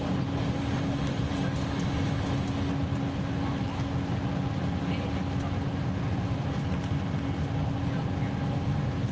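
Steady cabin noise inside an Embraer E-190 climbing just after takeoff: the engine noise of its two GE CF34-10E turbofans and rushing air, with a steady low hum.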